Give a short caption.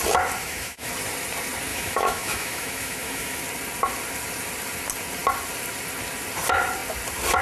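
A knife chopping an onion on a wooden cutting board.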